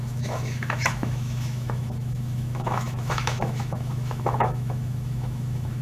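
Scissors cutting paper, with the sheet rustling as it is handled: a few faint, scattered snips and rustles over a steady low hum.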